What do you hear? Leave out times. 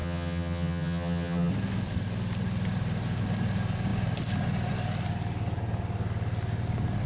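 Kubota utility vehicle's engine running steadily with a low, even hum.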